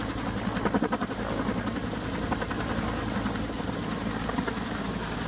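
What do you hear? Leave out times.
Helicopter in flight with a slung water bag: the rotor beats steadily over a constant low engine drone.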